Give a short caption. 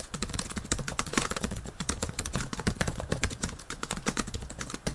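Typing on a computer keyboard.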